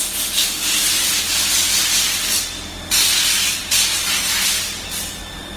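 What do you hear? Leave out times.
Induction heating machine running with a faint steady high whine and hum, while a heated bar glows in its coil.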